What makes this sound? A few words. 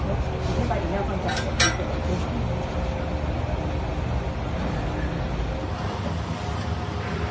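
puffing machine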